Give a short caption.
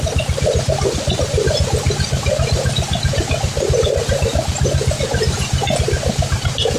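Tubewell water gushing from the outlet pipe and splashing onto a woven net bed and the ground, a steady heavy splash. Under it, the tubewell pump's engine runs with an even, fast pulsing beat.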